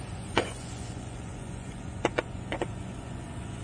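Five sharp clicks or knocks, one about half a second in and then two quick pairs near the middle, over a steady low hum.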